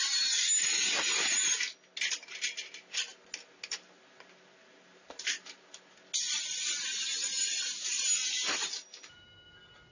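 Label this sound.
power cutter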